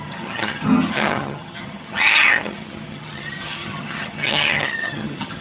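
A cat meowing about five times in short separate calls.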